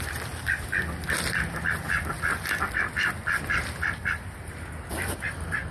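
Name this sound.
duck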